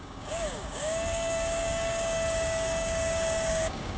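Cordless drill blipped briefly, then spun up to a steady high whine as its bit bores into the rubber tread of a run-flat car tyre, cutting off suddenly near the end.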